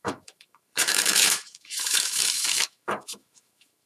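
A tarot deck being shuffled by hand: a loud riffle of cards about a second in, followed by a softer rustle of cards for about a second, with a short tap on the table before and after.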